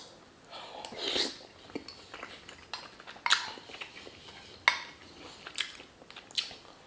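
Metal spoon clinking and scraping against a glass bowl, single sharp clinks a second or more apart, between soft mouth sounds of eating broth.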